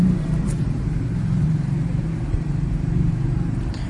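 A steady low rumble with no speech over it.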